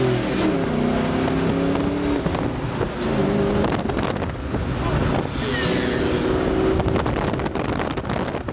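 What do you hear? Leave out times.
A car engine accelerating through the gears, its note climbing and dropping back at each gearshift.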